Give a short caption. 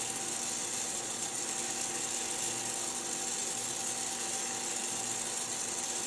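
Hottop coffee roaster in its cooling cycle: the cooling fan and the tray's stirring-arm motor run steadily, a constant motor hum over a hiss of moving air, as the just-roasted beans are stirred in the cooling tray.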